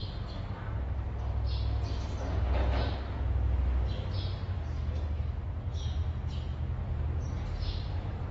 In the gazebo, Construction, Birds singing
Zoom H2n MS +XY